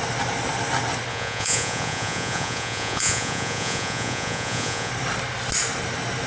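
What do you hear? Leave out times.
Handheld butane torch.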